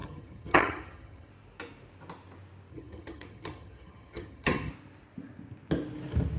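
Sharp metallic clicks and knocks from a ratchet wrench and a coil spring compressor being handled on a front strut. The sharpest click comes about a second in. A denser run of clicking and rattling starts near the end as the ratchet starts turning a forcing screw.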